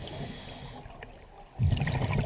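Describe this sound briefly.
Underwater breathing through a scuba regulator.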